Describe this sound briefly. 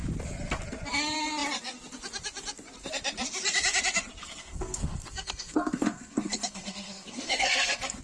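Goats bleating again and again, separate calls of differing pitch through the whole stretch.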